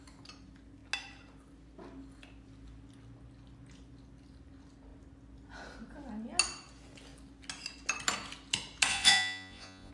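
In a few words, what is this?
spoon and bowl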